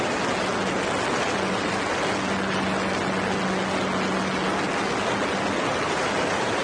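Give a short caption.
RC P-51 Mustang model plane's motor and propeller heard from a camera mounted on the plane, under heavy wind rush on the microphone.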